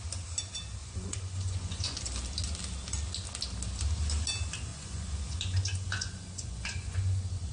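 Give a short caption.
Onion bhajiya deep-frying in hot oil in a steel kadai: a steady sizzle.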